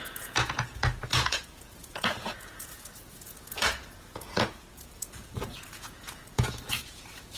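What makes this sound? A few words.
ink blending tool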